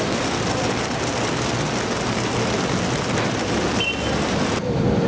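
Steady noise of a Santa Teresa open-sided tram car running close by on its street track, with a short high squeak about three and a half seconds in.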